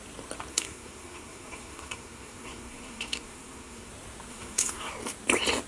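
Close-miked eating sounds: faint mouth clicks and chewing, then near the end a louder cluster of slurps and mouth noises as a spoonful of pasta e fagioli soup is taken.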